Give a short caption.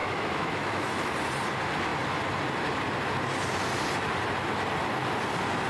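A 2700 series diesel express train running into the station with a steady rumble of engines and wheels.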